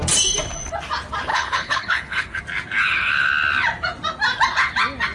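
Human laughter in quick, repeated bursts, with one higher, held laugh about three seconds in.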